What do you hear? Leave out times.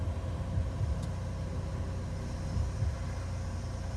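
Single piston engine and propeller of a Cessna 182, heard from inside the cockpit as a steady low drone at reduced power on the landing approach.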